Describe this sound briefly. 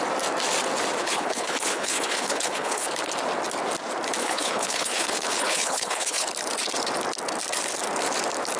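Split bamboo strips crackling and clicking as a basket is woven by hand.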